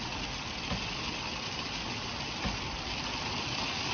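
Rain falling on a van's windshield, heard from inside the cab: a steady hiss with scattered light taps of single drops.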